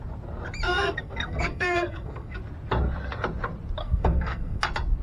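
A pry bar working a 1998 Chevy C1500's front brake caliper off its rotor. There are two short wavering squeaks about one and two seconds in, then scattered light metal clicks and knocks as the bar shifts against the caliper.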